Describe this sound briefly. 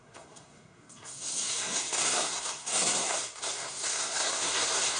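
Aluminium foil crinkling as hands fold and press it around a rolled sponge cake.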